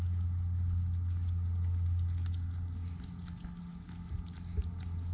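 Footsteps on an asphalt road at a walking pace, over a steady low hum. There is one sharper tick about four and a half seconds in.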